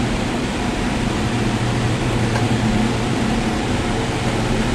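Steady background hiss with a low, even hum underneath, unchanging throughout.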